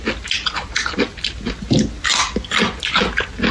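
Chewing raw cucumber spears: a run of quiet, irregular wet crunches, a few louder around the middle.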